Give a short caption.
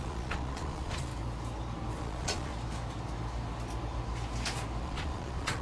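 Scattered light knocks and clicks.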